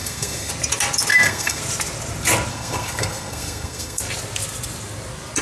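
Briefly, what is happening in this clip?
Scattered light metal clicks and scrapes as a brake caliper is lifted off its pads and bracket and handled onto a wire hook.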